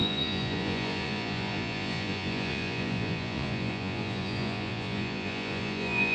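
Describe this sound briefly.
Freight train's hopper cars rolling past with a steady rumble of wheels on rail.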